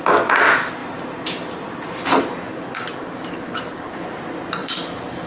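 A spoon tapping and clinking against a small glass jar while minced garlic is scooped out and spread onto raw beef ribs: about seven separate taps, the loudest just under half a second in, the later ones with a brief high ring.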